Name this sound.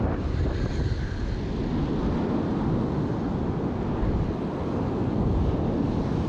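wind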